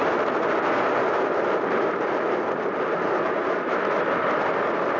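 Airbus A321 airliner on final approach with landing gear down, its jet engines making a steady, loud rushing noise.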